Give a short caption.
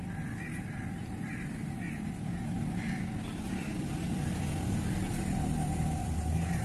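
Steady low rumble of motor traffic or an engine in the background, with many short, faint high chirps over it.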